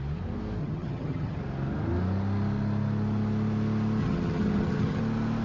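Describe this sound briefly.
Yamaha F250 four-stroke V6 outboard accelerating out of idle.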